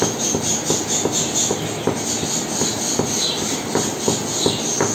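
Oil pastel rubbing across paper in short repeated strokes, a light tick at many strokes, the strongest near the end.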